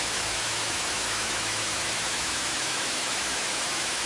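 Afterburning turbofan jet engine running at high power on a test stand in an enclosed engine test cell, with its afterburner lit. It makes a steady, dense rush of exhaust noise at all pitches.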